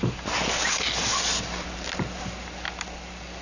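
Handling noise as a plastic DVD case is picked up: scattered small clicks and taps, with a soft rustle from about half a second to a second in.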